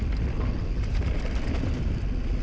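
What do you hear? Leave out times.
Mountain bike descending a dirt singletrack at speed: wind rumbling over the action camera's microphone, tyres rolling over dirt and leaf litter, and the bike rattling and knocking over bumps.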